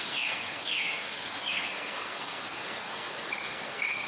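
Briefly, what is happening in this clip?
Light rain ambience: a steady hiss of falling rain with an insect chirping in an even, rapid pulse throughout.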